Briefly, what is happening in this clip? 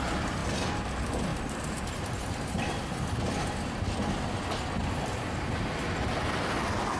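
Hakodate city tram no. 9602, a two-section low-floor articulated car, running past on street rails amid passing road traffic, with a steady rumble that swells as it goes by and a few sharp knocks.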